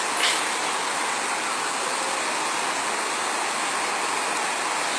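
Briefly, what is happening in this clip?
Floodwater flowing fast over a road, a steady rushing.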